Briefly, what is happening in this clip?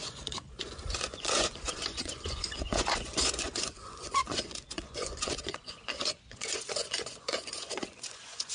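A thin metal pick scraping and picking hardened dirt out of the broken base of an old glass beer bottle, with crumbs falling onto a wire-mesh classifier: many irregular clicks and scrapes.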